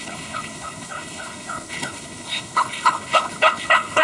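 Wild turkey yelping: a faint run of short, falling yelps, then from about two and a half seconds in a loud, sharp run of yelps at roughly three a second, growing louder.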